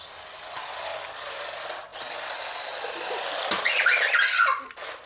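Small electric RC drift car (a YUAN PLAN Skyline GT-R replica, four-wheel drive on hard racing slicks) whirring as it does donuts, its tyres sliding on the hardwood floor, with a single knock about three and a half seconds in.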